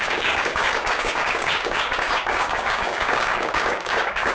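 Small audience applauding: dense, steady clapping of many hands.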